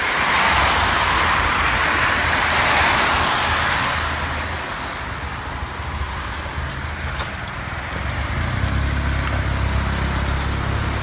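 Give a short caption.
Road traffic going by on wet pavement.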